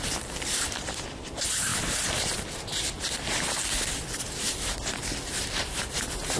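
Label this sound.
footsteps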